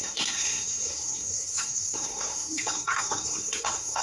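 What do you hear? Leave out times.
Steady high-pitched chirring of crickets or similar insects, with a few light clicks and knocks from plastic spice tubs being handled.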